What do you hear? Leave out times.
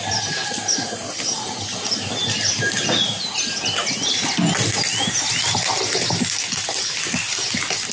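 Small birds chirping over and over in short rising-and-falling calls.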